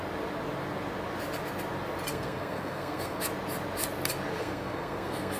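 Kitchen knife cutting a large tomato: a scatter of light clicks and scrapes of the blade starting about a second in, over a steady low hum.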